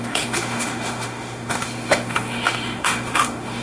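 A cardboard box and its packaging being handled as a kitchen scale is unpacked, with scattered light clicks and taps.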